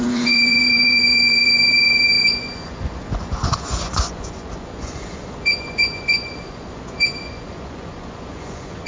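Keypad beeps from an Autool LM706 refrigerant filling machine's control panel. A short beep is followed by a long beep of about two seconds, while a low steady hum from the machine stops as the long beep ends. Then come five short key-press beeps as menu buttons are pressed.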